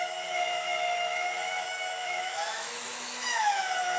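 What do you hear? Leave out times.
CNC mill spindle driving a new, sharp end mill in surfacing passes across an aluminum block: a steady machining whine with no squealing vibration.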